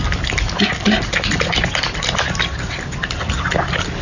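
A small dog eating close to the microphone from a plate of soft steamed meat and vegetables, with quick, irregular chewing, smacking and licking clicks.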